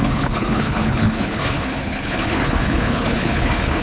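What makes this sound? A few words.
van engine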